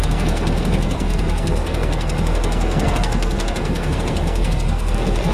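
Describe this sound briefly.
A boat's motor running steadily, a low even hum with no change in speed.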